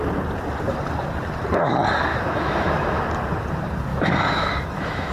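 Sea washing against the rocks and wind on the microphone, a steady rush with two louder surges, about one and a half and four and a half seconds in.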